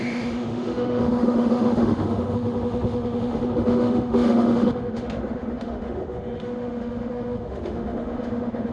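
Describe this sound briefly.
Provo Craft Cricut Expression cutting machine cutting letters from gray paper.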